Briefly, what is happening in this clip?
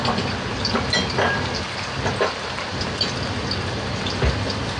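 Sauce bubbling and sizzling in a wok around slices of eggplant and stuffed bitter gourd, a steady sizzle dotted with small irregular pops.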